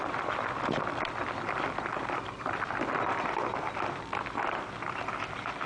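Empty foil-lined dog food bag crinkling and rustling in irregular bursts as a puppy burrows into it and paws and tugs at it.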